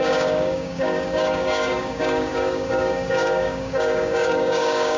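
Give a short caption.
Diesel freight locomotive's air horn blown in a long horn show.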